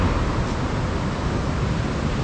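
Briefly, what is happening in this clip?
Street traffic: a steady background of road noise.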